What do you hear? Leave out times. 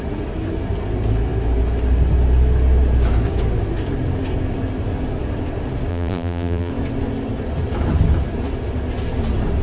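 Scania OmniLink three-axle bus's diesel engine running under a low rumble.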